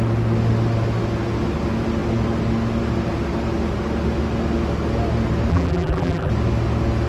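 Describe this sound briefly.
Steady hum of a New York City subway train: a strong low hum with a couple of fainter steady tones above it over a constant hiss, rising and falling slightly in level.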